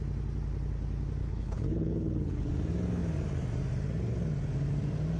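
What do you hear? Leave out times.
Honda SH350i scooter's single-cylinder engine running steadily at low revs.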